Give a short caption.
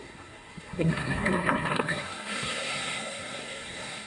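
Underwater sound of a scuba diver breathing through an open-circuit regulator.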